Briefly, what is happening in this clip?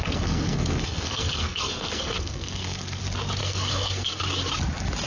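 Egg and vegetables sizzling in hot oil in a wok while a flat metal spatula stirs them.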